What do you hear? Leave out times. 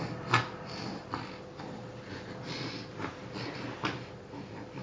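A baby's faint sniffs and breathing, with a few soft clicks and rustles scattered through.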